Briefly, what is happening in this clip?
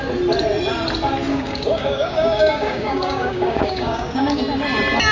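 Indistinct voices of a small group talking as they walk, over light, regular footstep taps on paving.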